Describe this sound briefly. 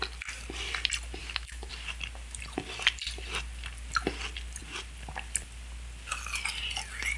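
A person biting into and chewing a mouthful of grilled watermelon steak close to the microphone: a dense, irregular run of small crisp clicks and crunches.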